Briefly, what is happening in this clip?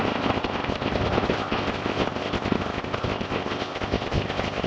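Heavy rain falling on a clear plastic umbrella overhead and splashing on wet asphalt: a steady, dense hiss that does not let up.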